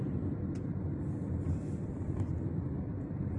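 Steady engine and road noise of a moving vehicle, a continuous low rumble.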